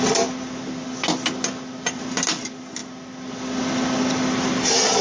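Light metallic clicks and knocks as a welding ground clamp and a steel fuel rail are handled and set on a steel welding table, over a steady hum, with a short hiss near the end.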